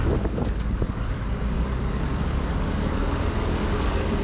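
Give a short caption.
Wind buffeting the microphone of a moving motorcycle, crackling all through, over the low, steady drone of its Yamaha F1ZR two-stroke engine and road noise.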